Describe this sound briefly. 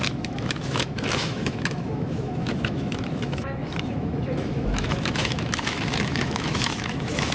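Rustling and crackling close to the microphone, many short clicks in a row, over voices in the background and a steady low hum.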